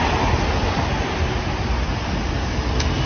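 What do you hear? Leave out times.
Road traffic on a rain-wet city street.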